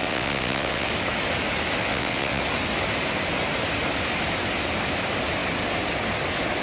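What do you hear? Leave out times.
Reservoir overflow water rushing hard in a steady, loud rush; the flow is high and strong enough to be dangerous after the water rose sharply in two days.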